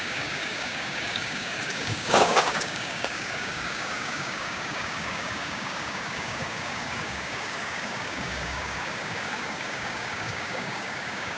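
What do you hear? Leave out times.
Steady faint rush of shallow water running over stone terraces.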